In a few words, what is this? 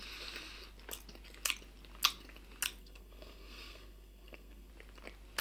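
chewing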